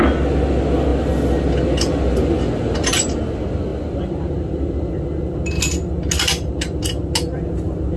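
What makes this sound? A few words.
rifle bolt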